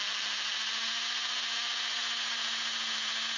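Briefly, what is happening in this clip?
Electric drill with a masonry bit boring into hardened foundry mix. The motor whine sags and recovers in pitch as the bit loads up.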